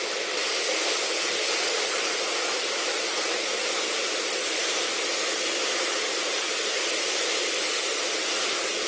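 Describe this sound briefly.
Water rushing steadily: a jet discharging from the dam's outlet works and plunging into the pool at the foot of the wall, a constant hiss without let-up.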